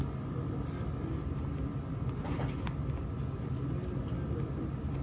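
Steady low hum of room noise with a faint steady whine, over which a plastic sticker sheet crinkles softly a few times as stickers are peeled from it, most clearly about halfway through and twice near the end.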